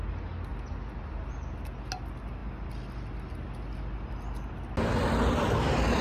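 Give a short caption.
Steady low rumble of road traffic.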